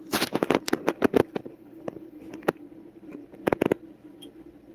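Cat eating wet food from a ceramic dish: a quick run of wet chewing and smacking clicks about half a second in, then a single click and a close pair later on.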